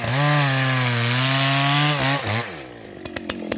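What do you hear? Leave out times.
Husqvarna 281 XP two-stroke chainsaw cutting into a red eucalyptus trunk at high revs, its pitch wavering up and down under load.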